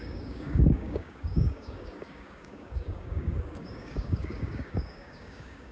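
Scattered low thuds and knocks as a golden retriever noses and chews at a torn plush toy on a tiled floor, the loudest thud about half a second in. A small bird chirps faintly throughout, a short high call repeated every second or so.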